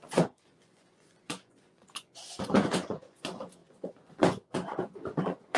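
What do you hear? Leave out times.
Kitchen cupboard doors and handled items knocking and clattering as things are put away.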